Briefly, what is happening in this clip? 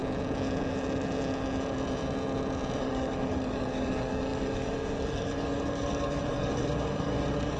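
Talaria XXX electric dirt bike under way.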